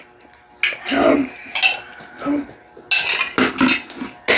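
A metal spoon clinking and scraping against a ceramic bowl of noodle soup as it stirs and scoops. A few sharp clinks come in the last second and a half, the loudest near the end.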